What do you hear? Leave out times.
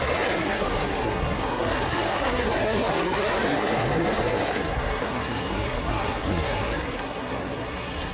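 Rough sea surf washing and breaking against a rocky breakwater, with wind buffeting the microphone.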